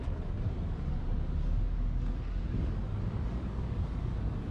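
Steady low rumble of wind on the microphone, mixed with road traffic noise.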